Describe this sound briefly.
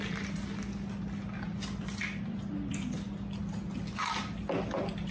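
Eating at close range: scattered small clicks and crunches of chips and dip.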